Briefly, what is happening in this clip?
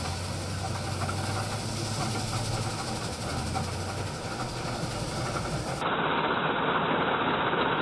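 Steady running noise of a 200 TPH three-stage stone crushing and screening plant: conveyors and machinery rumbling with the hiss and rattle of crushed stone.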